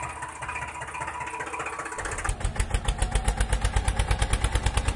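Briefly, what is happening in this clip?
Tractor engine running, first steady.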